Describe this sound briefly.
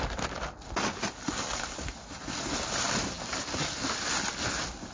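Black plastic stretch-wrap on a pallet being torn and pulled open by hand, crinkling and rustling in irregular bursts, with two sharp clicks along the way.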